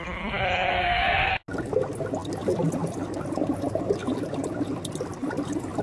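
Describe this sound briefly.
A run of animal calls, one after another.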